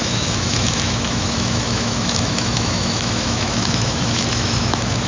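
Steaks sizzling on a grill grate over an open fire pit: a steady hiss, with a few sharp crackling pops from the fire.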